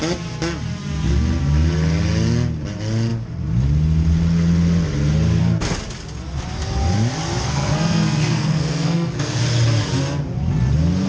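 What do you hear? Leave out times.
A demolition-derby car's four-cylinder engine, heard from inside the stripped-out cabin, revving up and falling back again and again as the car is driven hard back and forth.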